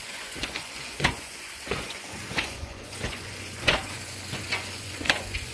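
Footsteps on a walkway floored with loose bamboo strips: the slats crackle and rustle underfoot, with a sharper step roughly every second and a bit.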